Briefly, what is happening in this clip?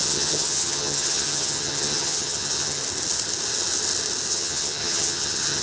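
Consumer ground fountain firework spraying sparks with a faint, steady hiss.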